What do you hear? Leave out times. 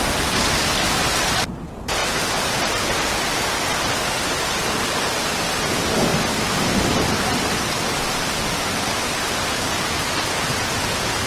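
Heavy rain pouring steadily onto a river and forest, a dense even hiss.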